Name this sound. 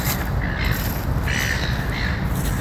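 bird flock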